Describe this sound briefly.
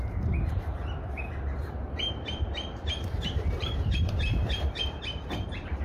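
Australian magpies calling.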